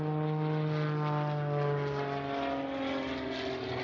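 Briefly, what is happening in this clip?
MXS aerobatic monoplane's piston engine and propeller in flight.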